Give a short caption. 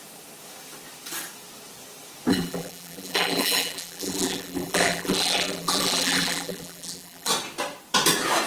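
Kitchen clatter: dishes and cutlery being handled on a worktop, a run of clinks and knocks with a few longer scraping noises in between.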